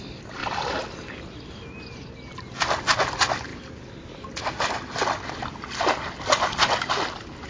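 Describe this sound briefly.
Shallow muddy water splashing and sloshing in irregular bursts as a bamboo box fish trap is worked loose and lifted out by hand, with wading steps through the water.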